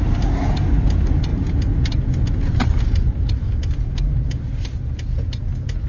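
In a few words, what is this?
car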